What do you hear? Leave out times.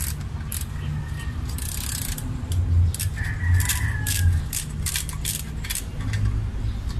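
Hand ratchet wrench clicking in short irregular strokes as the bolt on a motorcycle exhaust clamp is loosened, over a low steady hum.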